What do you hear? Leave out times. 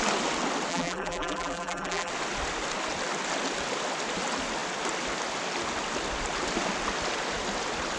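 Shallow, rocky mountain creek running steadily over stones in a constant rushing babble.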